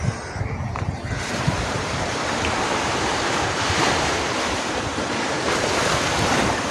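Waves breaking and washing on the shore in a steady rush, with wind buffeting the microphone in low rumbles. The upper hiss fills in about a second in.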